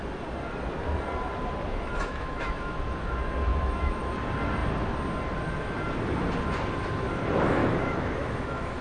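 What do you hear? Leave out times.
Boeing 777 jet airliner on its landing rollout after touchdown.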